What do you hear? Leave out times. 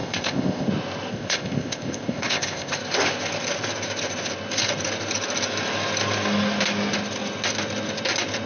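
Wire brush scrubbing rusty iron scale parts under liquid in a metal tin, with sloshing and many sharp clicks and clinks of metal against metal.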